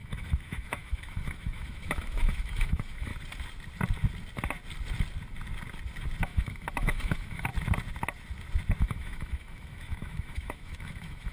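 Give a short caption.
Cube LTD Pro mountain bike ridden fast down a dirt forest singletrack: a steady rumble of tyres on dirt, with frequent sharp clatters and knocks from the bike over roots and bumps, and wind on the microphone.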